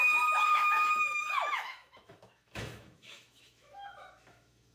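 A woman's high-pitched scream, held on one note for about two seconds and then cut off, followed by a single sharp knock about three seconds in.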